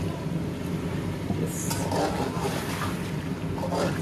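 Water poured into a pot of frying chicken masala, hissing as it goes in. From about two seconds in, a slotted metal spatula stirs and scrapes against the aluminium pot, with a clack near the end.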